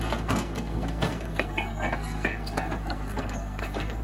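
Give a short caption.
Caterpillar hydraulic excavator's diesel engine running steadily.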